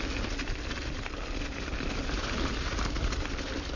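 Mountain bike riding fast down a leaf-covered dirt trail: tyres crunching over dry leaves and the bike rattling, with a steady low rumble of wind buffeting the mic.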